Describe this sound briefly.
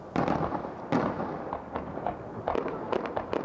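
Aerial fireworks bursting in quick succession.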